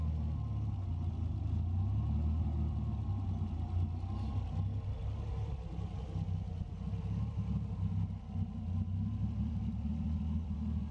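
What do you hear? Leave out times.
Nissan Skyline R32's turbocharged RB20DET twin-cam straight-six idling steadily, with small swells in level.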